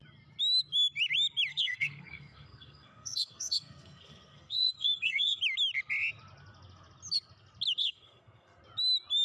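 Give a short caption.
Oriental magpie-robin (kacer) singing loudly.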